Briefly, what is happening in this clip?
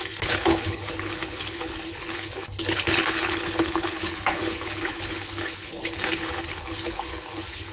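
Hands crushing and crumbling blocks of reformed gym chalk into powder.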